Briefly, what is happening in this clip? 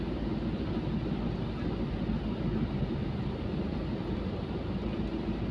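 Road traffic.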